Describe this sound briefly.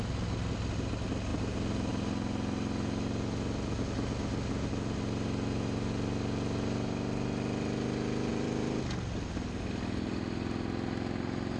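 Motorcycle engine under way, pulling up through the gears.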